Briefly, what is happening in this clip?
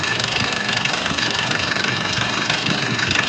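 Diesel engine idling steadily with a clattering knock, a thin steady high whine running over it, while an SUV is loaded onto a flatbed tow truck.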